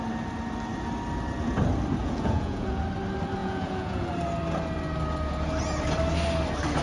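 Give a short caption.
Peterbilt 320 garbage truck's diesel engine running.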